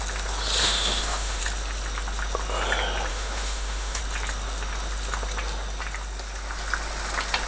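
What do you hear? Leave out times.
Thick taro curry sizzling and bubbling in a nonstick frying pan, with a wooden spoon stirring through it and now and then scraping the pan.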